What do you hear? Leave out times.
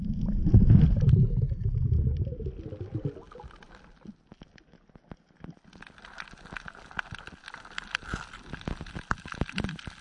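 Underwater sound through a camera housing over a coral reef.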